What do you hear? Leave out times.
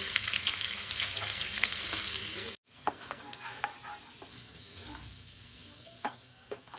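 Sliced onions and green capsicum sizzling in hot oil in a non-stick kadai.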